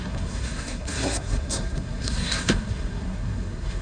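Felt-tip marker scraping across paper as a plastic compass swings it around in an arc, with the plastic rubbing and a light click about two-thirds of the way through.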